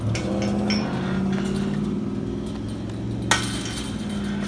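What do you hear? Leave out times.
Steel chain and padlock clinking against the posts of a chain-link gate as it is handled and swung.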